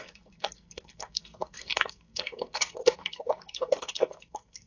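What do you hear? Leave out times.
Wet bar of lavender soap being lathered, with crackling, squishy lather sounds.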